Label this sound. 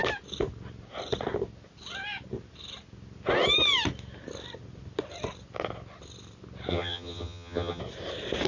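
kitten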